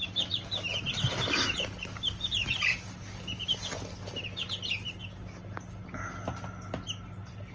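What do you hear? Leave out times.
Young chicks peeping over and over in short high chirps, with occasional rustling of feathers and handling, over a steady low hum.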